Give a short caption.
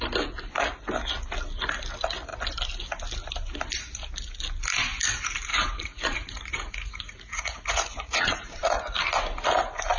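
Baby macaque biting and chewing crisp dried fruit and vegetable chips: irregular sharp crunches, close to the microphone.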